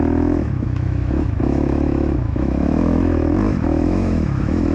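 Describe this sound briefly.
KTM SX-F 250's single-cylinder four-stroke engine revving hard under load, its pitch rising and falling again and again as the rider opens and closes the throttle and shifts gears on a dirt trail.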